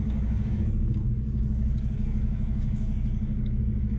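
Semi truck's diesel engine running at a steady low idle, heard from inside the cab while the tractor-trailer reverses slowly.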